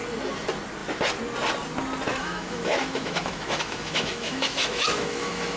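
Short, irregular scrapes and dabs of a painting tool working oil paint onto a stretched canvas, about a dozen brief strokes, over a faint steady hum.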